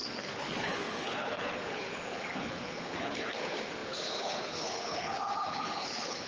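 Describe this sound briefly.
Dodgeball game on a wooden sports-hall court: players shouting and calling out over one another, with balls bouncing and thudding on the floor now and then, all echoing in the large hall.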